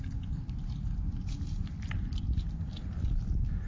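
Red fox cub chewing and biting on a piece of raw chicken heart, with small wet clicks and crunches of its jaws over a low steady rumble.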